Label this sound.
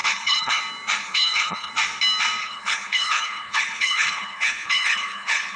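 model train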